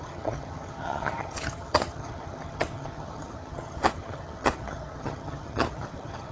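Close-miked chewing of spicy malaxiangguo, with about half a dozen short, sharp, wet mouth clicks spread through it.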